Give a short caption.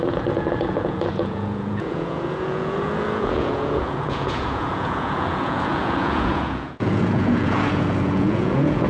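Mini John Cooper Works F56's 2.0-litre turbocharged four-cylinder with the valved PRO exhaust, accelerating hard through the gears: the revs climb and drop with each shift. Sharp exhaust crackles and pops come on lifting off between pulls.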